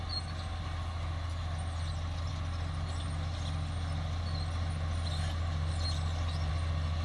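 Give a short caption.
Komatsu D53A crawler bulldozer's diesel engine running steadily under load as the dozer pushes earth with its blade.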